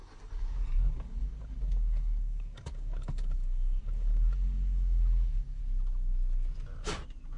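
A Suzuki car's engine starting and idling with a steady low rumble inside the cabin. There are a few sharp clicks around two and a half seconds in and a single loud knock about seven seconds in.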